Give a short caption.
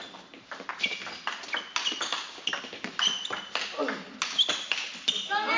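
Table tennis rallies: the ball clicking quickly back and forth off the rackets and the table.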